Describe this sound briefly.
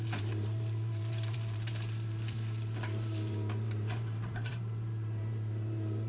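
Tigercat 855C harvester's diesel engine running steadily, heard from inside the cab, with a steady hydraulic whine over it. Brush and saplings crackle and snap in quick, irregular cracks as the LogMax 7000 head is swung through them.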